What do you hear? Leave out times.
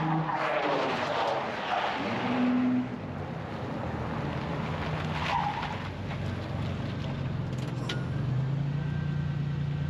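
A vehicle engine revving up and down several times.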